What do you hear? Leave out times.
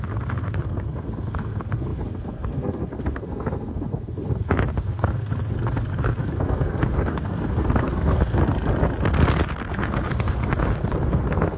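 Wind buffeting the microphone on a moving motorcycle, over the low running of its engine and tyres on the road.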